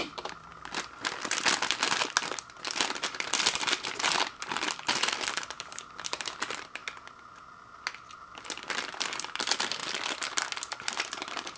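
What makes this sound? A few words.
plastic packaging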